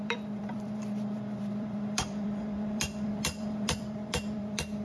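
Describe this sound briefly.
Hand hammer striking a heated three-quarter-inch steel bar on an anvil to bend it. Two blows come first.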